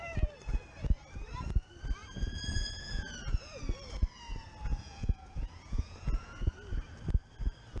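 Quick, regular thuds of running footsteps on grass, jolting the body-worn camera about two to three times a second. Behind them a siren wails slowly up and down, rising and falling about every three seconds.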